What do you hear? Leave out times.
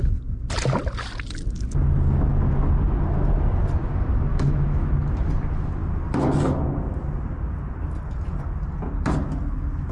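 Pedal-drive fishing kayak moving through a concrete culvert.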